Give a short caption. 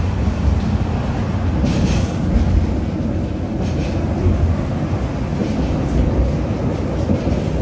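Tram running along its track, heard from inside the passenger car.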